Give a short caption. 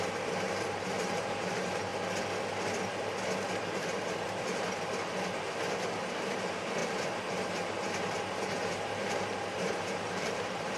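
Kubota MZ755 tractor's diesel engine and drivetrain running steadily at road speed, heard from inside the enclosed cab, with a fast, even clatter over the drone.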